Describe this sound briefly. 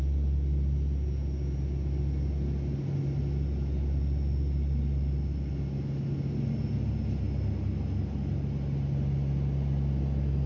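Cabin drone of an ATR 72-200's Pratt & Whitney PW124B turboprops and four-blade propellers on approach.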